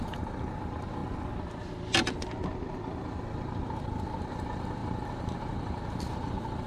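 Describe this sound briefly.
Honda 30 hp four-stroke outboard motor running steadily at low trolling speed, with water churning at the stern.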